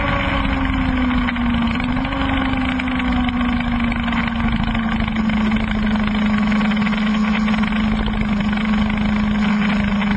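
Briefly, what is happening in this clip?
Kawasaki ZX-12R's inline-four engine under way on track, with heavy wind rush on the microphone.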